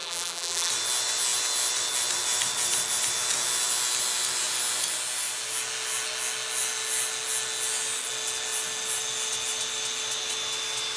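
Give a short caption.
Handheld angle grinder running steadily with a high whine, its abrasive disc grinding down the steel top of a bush hog's rear wheel spindle shaft, which had been mushroomed by hammering.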